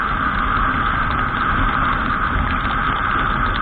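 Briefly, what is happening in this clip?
Muffled, steady riding noise of a Suzuki Address V125G scooter on a wet road in rain: wind, tyre and engine noise heard through a sealed all-weather camera mounted on the scooter.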